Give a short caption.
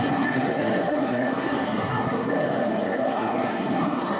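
Nankai 6300-series electric commuter train pulling into a station and braking to a stop.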